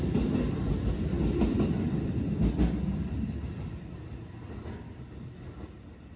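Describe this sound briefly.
JR East E531-series electric train running past the platform as it pulls away.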